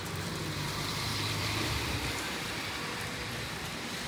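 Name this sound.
road traffic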